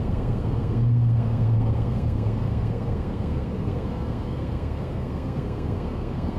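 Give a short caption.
Steady low road and engine rumble from inside a car driving in traffic.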